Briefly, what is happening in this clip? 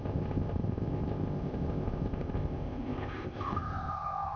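Jet boat running at speed, its engine mixed with rushing water and wind buffeting the microphone.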